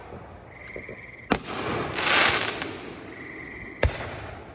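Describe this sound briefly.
Aerial fireworks going off.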